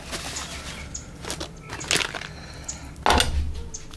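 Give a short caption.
Plastic meat packaging rustling and crinkling by hand as a netted beef roast is unwrapped and dabbed with paper towel.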